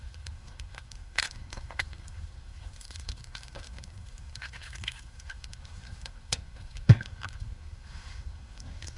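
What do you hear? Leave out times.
Eggs frying in oil in a pan on a small wood stove: scattered pops and crackles over a low steady rumble, with taps and knocks as eggs are cracked and handled.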